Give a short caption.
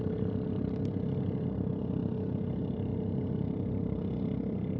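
An engine running steadily with an even pitched hum.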